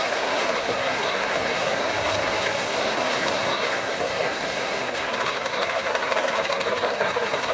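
Albach Diamant 2000 wood chipper with its 770 hp six-cylinder engine running hard under load while chipping heavy logs. The steady, loud mix of the engine and the chipper cutting wood and throwing out chips holds unchanged throughout.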